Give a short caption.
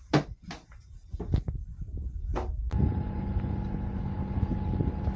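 A few light knocks and clicks as things are handled at a table in a yacht's cabin.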